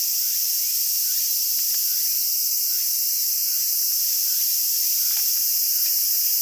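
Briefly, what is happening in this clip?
A steady, dense, high-pitched chorus of cicadas that does not let up, with a few faint clicks underneath.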